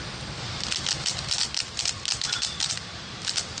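A 3x3 Rubik's cube's plastic layers being turned quickly by hand: a rapid run of sharp clicks for about two seconds, then two more clicks. This is the Z-permutation algorithm being executed as the last step of the solve.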